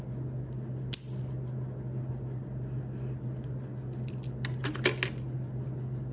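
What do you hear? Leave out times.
Hard plastic LEGO Technic pieces clicking and clacking as they are handled and fitted together, an axle pushed through a beam. The clicks are scattered singly.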